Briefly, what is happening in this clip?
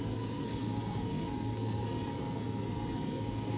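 Tupolev Tu-154M's rear-mounted Soloviev D-30KU-154 turbofans running at low taxi power, heard from inside the cabin next to the engine: a steady whine over a low drone.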